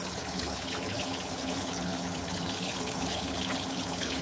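Chicken pakoda pieces sizzling steadily as they deep-fry in hot oil in a kadai, with a fine crackle, over a steady low hum.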